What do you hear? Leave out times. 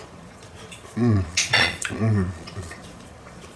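A metal fork clinking and scraping on a dinner plate while eating.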